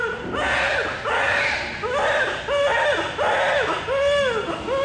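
A newborn baby crying in repeated wails, about one cry a second, each rising and falling in pitch.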